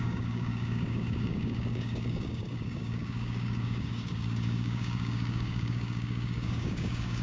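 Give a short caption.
Vintage Fiat tractor engine running steadily at an even speed while pulling a hay rake.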